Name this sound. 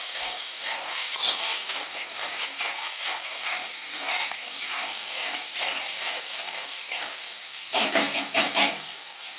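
frying food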